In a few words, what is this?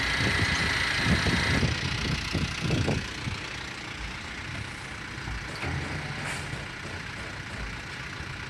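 vehicle engine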